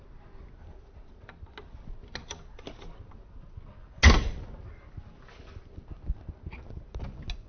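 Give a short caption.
Metal clinks and knocks of a large 32 mm spanner being worked onto the top fitting of a TVS Phoenix motorcycle rear shock absorber. The knocks are scattered and uneven.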